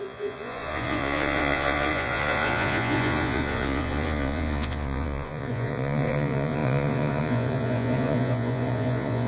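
First-generation Ford Mustang fastback's engine running at low speed through its dual exhaust as the car rolls slowly past. The engine note shifts about five and a half seconds in.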